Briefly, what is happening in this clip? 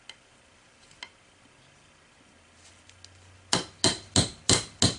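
A small hammer taps a steel pin into the steel lower tang assembly of a Winchester Model 94AE, driving it through the trigger stop safety.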